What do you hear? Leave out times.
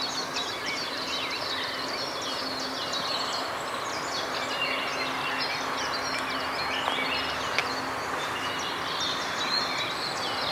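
Songbirds chirping and singing repeatedly over steady outdoor background noise.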